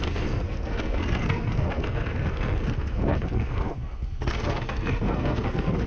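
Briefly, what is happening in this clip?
Mountain bike ridden fast over a rough trail.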